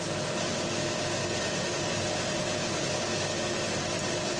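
A steady whirring hum with hiss, like a running fan, holding level without a break.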